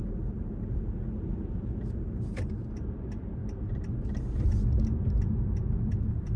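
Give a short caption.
A car driving at speed, with a steady low rumble of road and engine noise.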